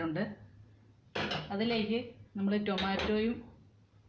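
Steel cooking pot being set down on a gas stove's metal pan support: a sharp metallic clank a little over a second in, and another clatter of metal on metal about three seconds in.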